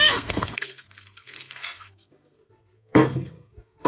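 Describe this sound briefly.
Orange-and-white kitten giving a hoarse, cracking "broken meow".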